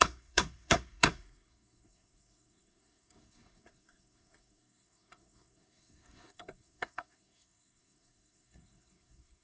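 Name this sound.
hammer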